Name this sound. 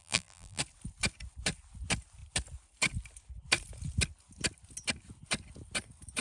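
knocking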